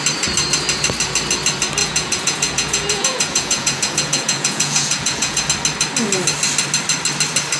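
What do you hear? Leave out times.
Rapid, even clicking rattle over a low steady hum.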